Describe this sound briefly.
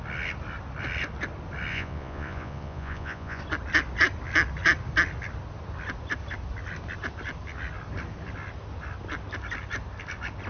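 Ducks quacking.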